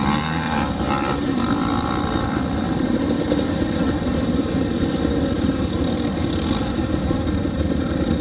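Dirt bike engine running at low revs. Its pitch rises and falls for the first couple of seconds, then it settles into a steady rumble.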